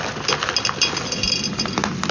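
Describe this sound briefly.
A bag of potting soil rustling as it is handled and soil is poured from it into a clay pot, in irregular crackles.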